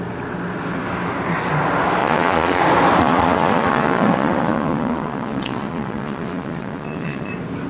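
A road vehicle driving past: its tyre and engine noise swells, peaks about three seconds in, and fades away a few seconds later.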